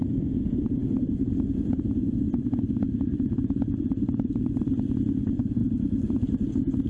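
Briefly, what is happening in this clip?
Trail motorcycle engine running steadily under way.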